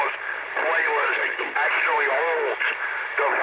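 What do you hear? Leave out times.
CB radio speaker playing voices coming in over the air, thin and narrow-band.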